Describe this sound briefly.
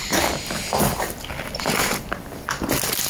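Footsteps crunching irregularly on dry leaves, twigs and rubble, with scattered sharp crackles.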